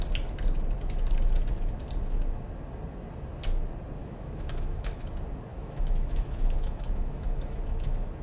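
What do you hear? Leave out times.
Typing on a computer keyboard.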